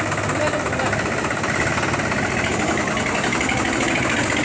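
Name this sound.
tractor engine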